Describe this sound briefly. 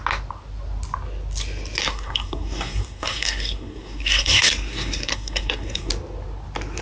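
Close-up eating sounds: chewing cooked shrimp.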